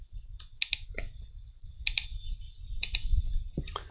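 Light clicks from a computer mouse, about a dozen at uneven intervals, several in quick pairs.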